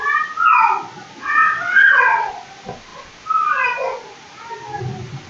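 A cat meowing in three short bouts of cries that fall in pitch, heard faintly in the background.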